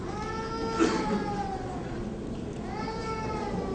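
A cat meowing twice, faintly: two long calls that each rise and then fall in pitch, the first lasting about two seconds, the second starting about three seconds in.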